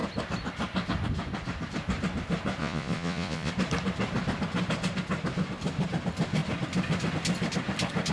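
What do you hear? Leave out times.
GWR 2884-class 2-8-0 steam locomotive No. 3850 working its train up the Watchet incline, with a fast, regular chuffing exhaust. The beats grow steadily louder as it approaches and draws close.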